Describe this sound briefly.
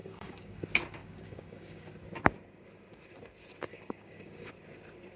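Scattered light clicks and taps as multimeter probes and small tools are handled on a workbench, over a faint steady hum.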